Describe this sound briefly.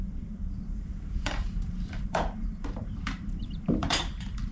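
A metal spoon clicking and scraping against bowls and a plastic spice box as spices are spooned out: a handful of sharp taps, two of them louder, over a steady low background noise. Small birds chirp faintly in the background.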